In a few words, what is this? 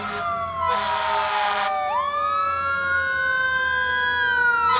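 fire engine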